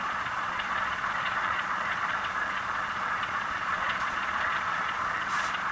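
TCS WOW diesel sound decoder playing an ALCO 244 turbocharged prime mover through a model locomotive's small speaker: a steady, hissy engine run with a low hum and faint, regular ticks.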